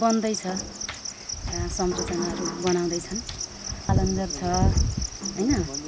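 Insects chirring in a steady, high, rapidly pulsing drone throughout, under a woman's speaking voice, which comes in several stretches and is the loudest sound.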